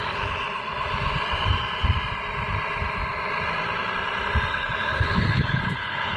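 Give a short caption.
Radio-controlled Caterpillar D9 dozer model running, its motor sound steady with some rises and falls in pitch as it works the gravel. Scattered knocks and crunches of stones under the tracks and blade.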